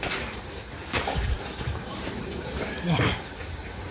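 Rustling and handling of a newspaper-wrapped bunch of kemangi (lemon basil) leaves, with a sharp click about a second in.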